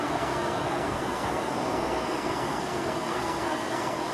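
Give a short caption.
Diesel train running past on the line, a loud, steady sound of engine hum and wheels on rail.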